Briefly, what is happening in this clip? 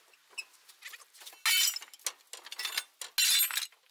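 Scrap iron clattering and clinking in irregular sharp bursts, pieces of metal being handled and dropped onto each other.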